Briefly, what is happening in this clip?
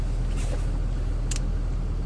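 Steady low hum of an idling engine, with three sharp light metallic clicks as the parts of a hand ratchet's head are handled and fitted.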